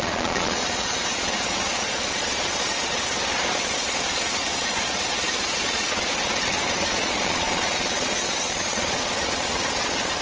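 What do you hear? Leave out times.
Sawmill saw running loud and steady while it cuts lengthwise through a dry kruing log fed along its table. The hiss of the cut brightens and eases from time to time.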